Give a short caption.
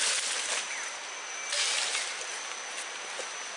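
Dead wood being struck or broken: a few sharp knocks at uneven spacing.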